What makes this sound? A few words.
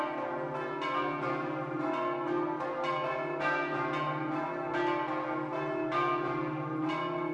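church bell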